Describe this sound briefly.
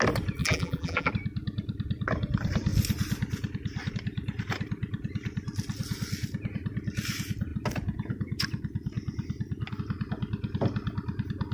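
A small engine runs steadily in the background, a low pulsing drone.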